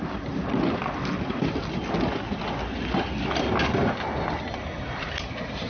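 Footsteps at an even walking pace, about one step every 0.8 seconds, each a short knock. Partway through, a flip-top petrol lighter is opened and lit, with a sharp click a little after it.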